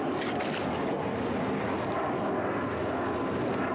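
Steady engine drone, with kraft paper rustling as a potted plant is pulled from its paper wrap.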